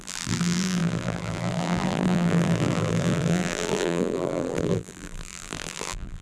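A low, drawn-out voice-like sound that wavers up and down in pitch for about four seconds, over the rustle of nylon tent fabric as the tent door is pulled open, with a few light clicks near the end.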